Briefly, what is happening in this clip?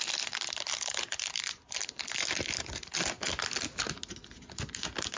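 Foil wrapper of an O-Pee-Chee hockey card pack crinkling and tearing as it is ripped open by hand: a dense run of crackles with several sharper rips.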